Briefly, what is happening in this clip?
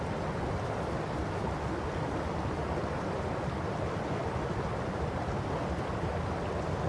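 Shallow river flowing over a gravel and stone bed: a steady babble of running water.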